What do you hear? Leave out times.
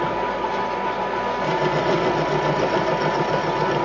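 Milling machine running.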